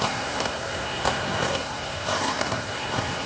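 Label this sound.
hand mixer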